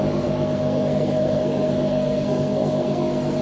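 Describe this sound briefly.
Aquarium pump running with a steady electrical hum over a soft, even hiss.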